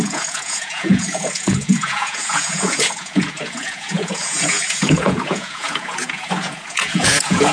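Small fishing boat at sea: water slapping against the hull with irregular soft knocks and thumps, and one sharp click about six and a half seconds in.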